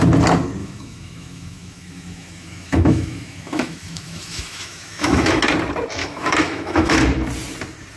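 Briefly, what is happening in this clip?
Canon Pixma G3411 inkjet printer's mechanism working in several spells of whirring and clunking.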